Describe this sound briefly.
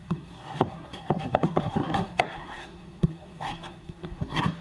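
Chef knife cutting raw butternut squash into cubes on a wooden cutting board.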